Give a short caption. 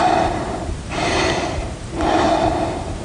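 A woman breathing audibly, about four slow breaths in and out.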